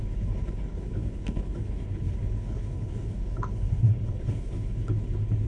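Steady low rumble of wind noise on the microphone, with a few faint small clicks.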